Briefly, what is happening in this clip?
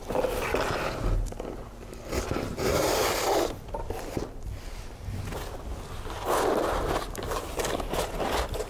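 Corrugated cardboard rustling and scraping as a cord is pulled through holes in it and the package is handled, in a few separate bursts.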